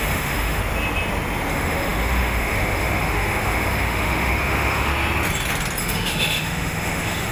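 Busy city road traffic: cars, motorcycles and a bus passing, with a steady low rumble of engines.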